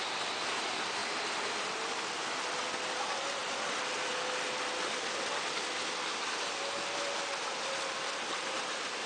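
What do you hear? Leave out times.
Water cascading in a continuous sheet over the circular weir of a gravity self-cleaning filter and churning into the foaming tank: a steady, loud rush.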